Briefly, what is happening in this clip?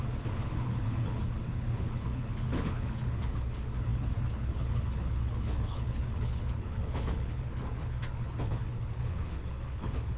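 KiHa 120 diesel railcar running along the line, heard from on board: a steady low diesel engine drone with a few sharp clicks and knocks scattered through it.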